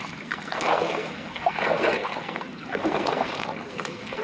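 Shallow water sloshing and lapping in irregular swells, with a few sharp clicks; a small splash breaks the surface about three seconds in.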